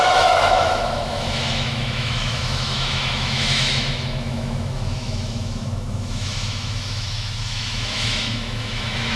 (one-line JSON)
{"title": "playing the great flag pole, Heybeliada", "date": "2010-03-01 17:09:00", "description": "microphones places inside reveal a great echo while playing", "latitude": "40.87", "longitude": "29.09", "altitude": "121", "timezone": "Europe/Tallinn"}